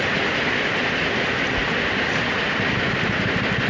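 Steady background noise with no speech: an even hiss over a low rumble, the rumble getting a little choppier near the end.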